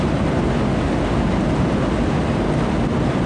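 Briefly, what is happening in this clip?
Steady low rumble with a rushing hiss as a pushed convoy of loaded river barges passes close by: wind buffeting the microphone mixed with water washing along the barges' bows and hulls.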